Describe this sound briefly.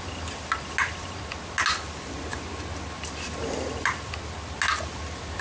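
Handheld infrared thermometer's trigger clicking, pressed and released about a dozen times at irregular intervals, some clicks in quick pairs, over a faint steady hum.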